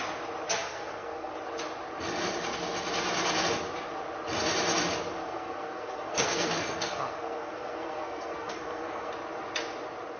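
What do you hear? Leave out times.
A bench drill press starts up and runs with a steady motor hum.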